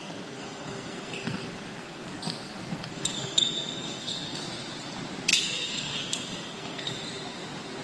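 Futsal ball bouncing, tapped and kicked on an indoor court floor, echoing in a large hall. About a dozen sharp hits with brief high squeaks, the loudest about three and a half and five and a half seconds in.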